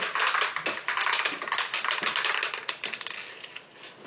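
Aerosol spray paint can being shaken, its mixing ball rattling in quick, irregular clicks that thin out near the end.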